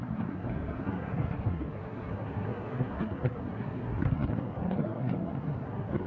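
Wind buffeting the microphone in gusts, over the steady distant noise of an Airbus A380's jet engines as the airliner moves along the runway.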